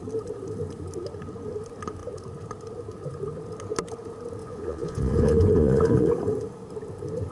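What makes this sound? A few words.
scuba bubbles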